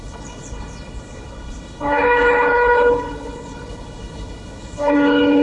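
Indian Railways diesel locomotive sounding its multi-tone horn twice, each blast about a second long and about three seconds apart, over the low rumble of the approaching train.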